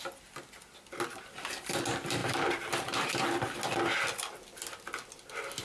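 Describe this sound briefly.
Plastic telephone extension socket being reassembled by hand.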